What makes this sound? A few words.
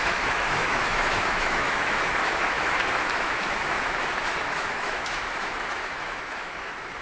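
applause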